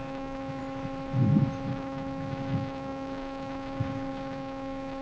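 A steady electrical hum with a dead-even pitch and several overtones, with a few soft low bumps about one and a half seconds in and again near the end.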